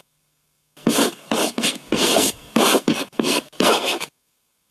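Chalk writing on a blackboard: a quick run of about eight scratchy strokes and taps that starts about a second in and stops abruptly near the end.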